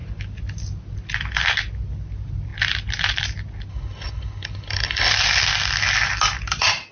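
Thin plastic yogurt pot crinkling and crackling as it is flexed and its corner compartment of biscuit crumble is tipped into the yogurt, with a longer rustling pour about five seconds in. It ends with two sharp clicks.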